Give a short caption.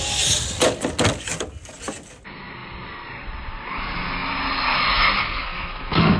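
Traxxas TRX-4 Sport RC rock crawler driving: its electric motor and gears whir steadily, with several knocks as it bumps over the obstacle course.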